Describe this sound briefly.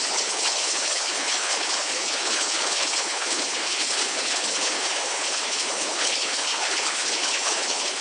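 Alpine waterfall pouring onto rocks: a loud, steady rush of falling water.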